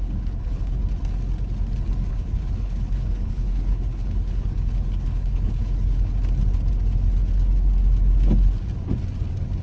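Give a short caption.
A car's engine and tyres on a wet road, heard from inside the cabin.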